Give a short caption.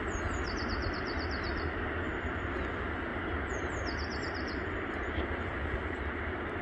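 Steady, quiet rush of river water.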